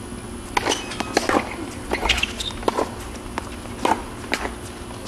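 Tennis rally on a hard court: a series of sharp pops from the racquets striking the ball and the ball bouncing. There are about six over the few seconds, the loudest about one and a half seconds in and again just after four seconds.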